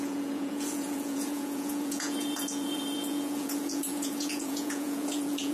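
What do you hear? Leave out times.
Batter-coated water lily flower fritters frying in hot oil in a steel wok: scattered crackles and pops of spitting oil over a steady low hum.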